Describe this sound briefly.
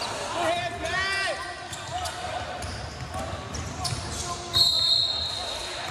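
Basketball bouncing and being dribbled on a hardwood gym floor during play, with repeated knocks echoing in a large hall.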